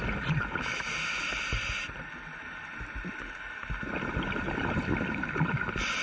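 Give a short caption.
Scuba diver breathing through a regulator, heard underwater: a regular cycle of about five breaths, each with a short hiss and a longer rush of bubbles.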